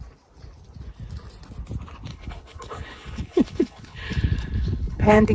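A Zwartbles sheep bleating, one quavering call near the end, over a low rumble of wind on the microphone.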